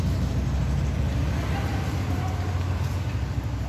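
A steady low rumble of a running engine, with faint voices in the background about halfway through.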